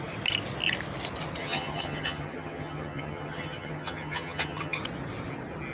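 Knife cutting into a fish and its guts being pulled out: small wet crunching and scattered sharp clicks, the loudest about half a second in, over a steady low hum.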